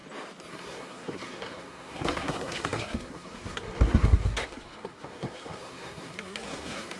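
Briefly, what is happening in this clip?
A dirt bike rolling down a rocky trail with its engine off, dead because its electric starter has failed: tyres crunching over loose ground and the bike clattering over bumps.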